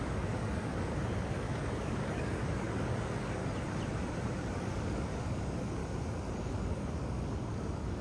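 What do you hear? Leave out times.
Water rushing steadily over a low stone weir in a river, a constant even wash of noise.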